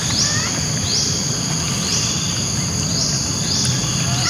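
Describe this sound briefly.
Insects calling.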